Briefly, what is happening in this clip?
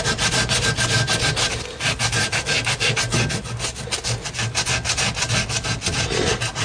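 Wet-and-dry abrasive paper rubbed back and forth in quick strokes on a heat-treated steel knife blade, scouring off the forge scale.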